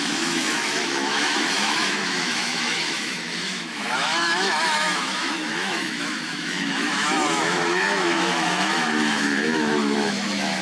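Several racing motorcycle engines revving up and down together as they accelerate out of corners and back off. Their pitches overlap and waver, swelling louder about four seconds in and again toward the end.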